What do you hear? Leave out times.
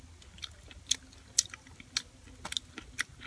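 A person chewing raw calamondins (tắc) by mouth: wet clicks and small crunches at an uneven pace.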